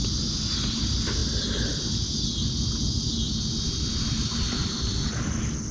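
Steady high-pitched insect chorus, fading out near the end, over a low rumble.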